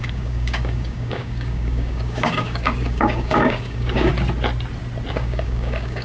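Biting into and chewing crisp green mango slices, with a cluster of short, sharp crunches in the middle.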